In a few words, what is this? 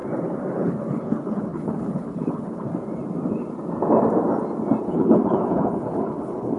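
thunder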